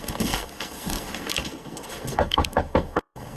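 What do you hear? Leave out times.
Knuckles knocking on a front door.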